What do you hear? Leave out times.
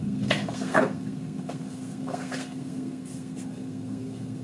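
Pages of a drawing folder being flipped and handled.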